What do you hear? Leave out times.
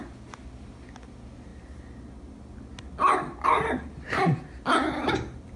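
A puppy barking and growling at its own reflection in a mirror.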